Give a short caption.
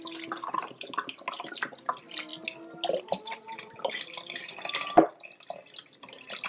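Beef broth pouring from a carton into a stainless steel Instant Pot inner pot, splashing onto chunks of beef, potatoes and carrots, with a continuous patter of drips and short gurgles.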